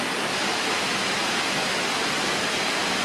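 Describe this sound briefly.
Waterfall rushing steadily: an even, unbroken wash of falling water.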